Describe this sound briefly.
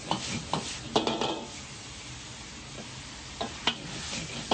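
Food sizzling in a carbon-steel wok over a gas wok burner, with a metal ladle clacking and scraping against the pan. The sizzle surges loudly several times as the wok is tossed.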